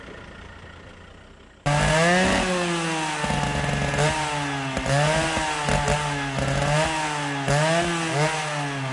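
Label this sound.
motorcycle engine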